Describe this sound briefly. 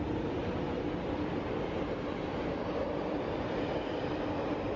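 MTR Tuen Ma Line train passing through the station at speed without stopping. Its wheels on the rails give a loud, continuous rumble, with a steady droning tone from the running gear.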